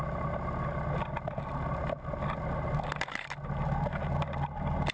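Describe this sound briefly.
Dirt bike engine running close to the microphone at low, changing revs, the note stepping up and down, with knocks and rattles from riding over rough ground.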